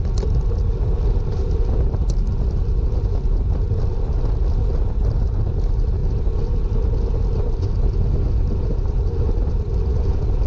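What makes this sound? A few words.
wind noise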